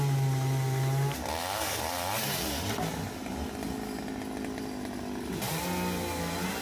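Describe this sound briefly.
Several gasoline chainsaws running at once while cutting tree branches, their engine pitch rising and falling as they rev and ease off, overlapping one another.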